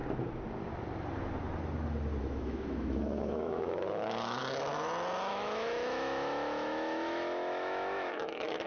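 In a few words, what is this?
car engine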